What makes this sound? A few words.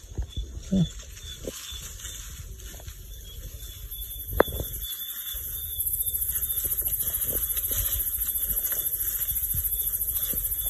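insects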